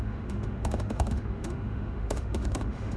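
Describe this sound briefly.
Typing on a computer keyboard: a run of irregular, short key clicks, over a steady low background hum.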